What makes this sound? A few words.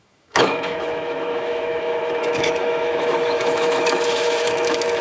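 drill press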